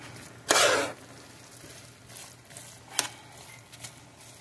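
Fried rice and vegetables being stirred and turned in a pan with a metal spoon: a short scraping rush about a second in and a sharp click of the spoon on the pan about three seconds in.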